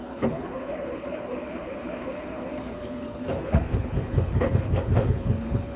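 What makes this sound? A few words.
car engine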